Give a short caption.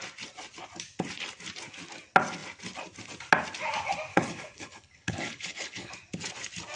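Raw chilies and salt being pounded and ground by hand on a stone grinder (stone pestle on stone mortar).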